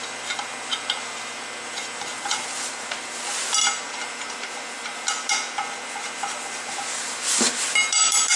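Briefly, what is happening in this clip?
Light metal clicks and clinks as screws are handled and set by hand into the helix of a Ski-Doo QRS driven clutch, metal tapping on the aluminium clutch.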